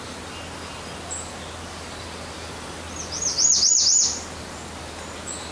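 A bird sings one short phrase of about six quick, high whistled notes, each rising then falling, growing louder, about three seconds in. A faint single high note comes shortly before it and another near the end, over a faint steady hiss.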